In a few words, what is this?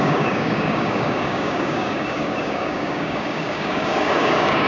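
airplane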